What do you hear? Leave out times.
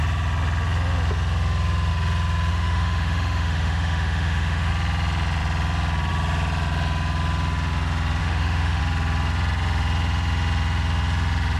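Engines of small earthmoving machines running. A mini excavator's engine works with its note stepping up and down a few times.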